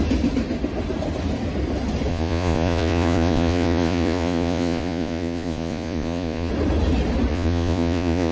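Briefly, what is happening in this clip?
Freight cars (covered hoppers, a centerbeam flatcar and boxcars) rolling past on steel rails, the wheels clicking over rail joints under a steady rumble that swells and eases as each car goes by.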